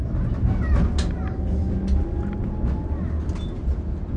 Tallinn, Tartu maantee
old school mechanic ticket stamp in tram, from soviet times, will probably disappear soon and be replaced by electric systems
Tallinn, Estonia, 22 April, 11:20